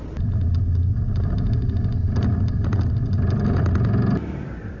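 A four-wheel drive driving along a bumpy sand track: a steady low engine rumble with many quick knocks and rattles as it jolts over the ruts. The sound cuts off abruptly near the end, giving way to a quieter vehicle hum.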